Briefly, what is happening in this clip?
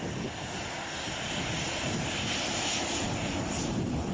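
Aircraft engines of a passing airliner.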